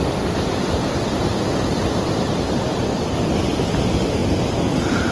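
Steady rushing of a mountain stream, with wind buffeting the microphone.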